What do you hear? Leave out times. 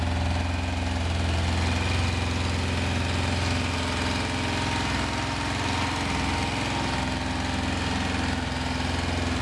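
1987 Kawasaki Concours ZG1000's inline four-cylinder engine idling steadily, with no revving.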